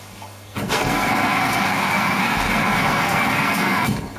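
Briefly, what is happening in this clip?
Samsung Eco Bubble front-loading washing machine during a 40 °C colour wash.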